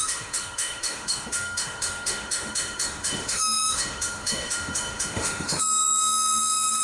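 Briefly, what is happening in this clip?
Steam locomotive whistle, a chime of several tones, blowing for a grade crossing.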